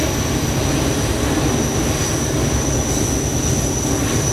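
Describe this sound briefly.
GE diesel locomotive heard from inside its cab, its engine working under load while climbing a grade, with a deep steady rumble.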